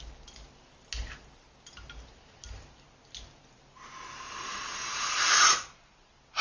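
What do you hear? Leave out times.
Chopsticks clicking lightly against a ceramic bowl as ramen noodles are stirred, five small taps.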